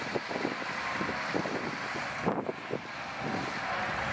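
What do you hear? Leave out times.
Heavy dump truck's diesel engine running while the raised bed tips its load of soil.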